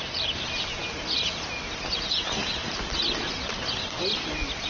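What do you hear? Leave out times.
Songbirds singing in the dawn chorus.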